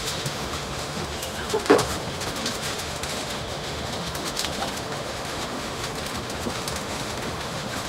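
Zwartbles sheep and lambs feeding at a trough: faint scattered clicks of chewing and hooves shuffling on the ground, with one short, louder sound about one and a half seconds in.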